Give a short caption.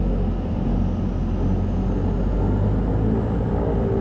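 Cabin noise of a DHC-6-300 Twin Otter floatplane slowing on the water after touchdown: the steady drone of its Pratt & Whitney PT6A-27 turboprop engines and propellers, with a high turbine whine wavering in pitch.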